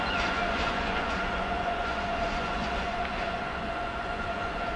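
Two coupled electric locomotives running light along the track, with a steady whine over wheel-on-rail rumble that slowly fades as they move away.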